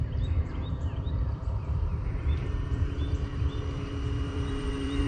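Electric RC airplane motor and propeller giving a steady whine that grows louder near the end as the plane comes closer. Birds chirp over it in the first half.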